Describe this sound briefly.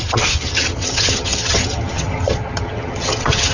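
A cylindrical stone roller rolled and pushed back and forth over a flat grinding stone, crushing scraped coconut and green chillies.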